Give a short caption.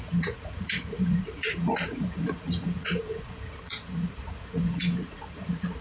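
Close-miked chewing of grilled fish and rice, with frequent irregular wet mouth clicks and lip smacks.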